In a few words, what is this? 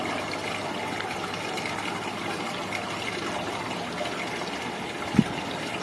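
water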